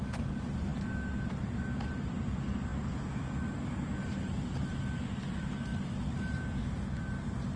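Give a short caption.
A vehicle's reversing alarm beeping in a steady, even rhythm, one high tone repeated, over a steady low rumble.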